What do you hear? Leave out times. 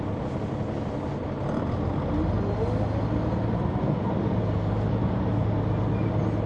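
Caterpillar C-9 ACERT diesel engine of a 2004 Neoplan AN459 articulated bus running, heard from inside the bus.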